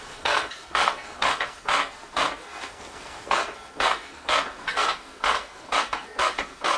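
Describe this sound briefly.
Hand-worked weaving loom.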